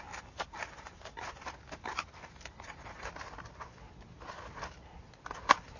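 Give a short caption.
Escape roots of a ficus benjamina being cut and pulled free around a container sunk in a larger pot: irregular clicks and snaps of pruning and tearing roots and shifting damp soil.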